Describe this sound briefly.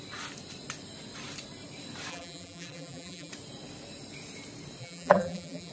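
Stone grinding pin rubbed back and forth on a flat stone slab (sil-batta), grinding wet spice paste.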